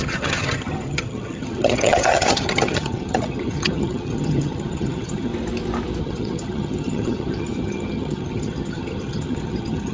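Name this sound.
ice drink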